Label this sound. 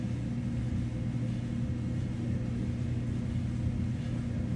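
machine hum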